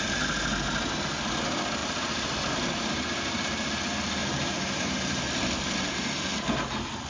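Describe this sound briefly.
Corded electric drill spinning a hole saw through a steel car frame rail, cutting a hole to notch the rail for a tube.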